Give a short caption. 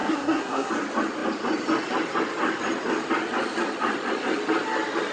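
Mall kiddie train ride running, with a fast, even rhythmic clatter like a small steam train.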